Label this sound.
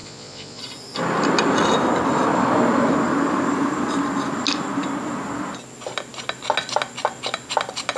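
metal parts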